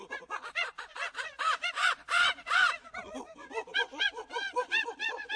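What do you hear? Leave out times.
Golden snub-nosed monkeys chattering.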